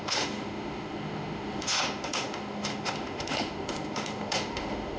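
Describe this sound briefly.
Irregular light metallic clicks and taps of an Allen key working mounting bolts into the tubular steel stand of an airless paint sprayer.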